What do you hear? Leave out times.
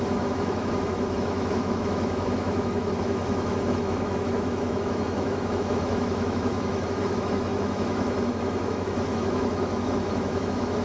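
Diamond DA40NG's Austro AE300 turbo-diesel engine and propeller droning steadily in flight, heard from inside the cockpit.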